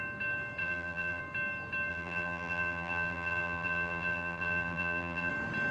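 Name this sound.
crossing bell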